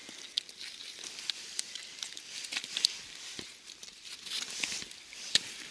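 Irregular crinkling and scattered sharp clicks of a gloved hand handling a pile of freshly caught fish on icy snow.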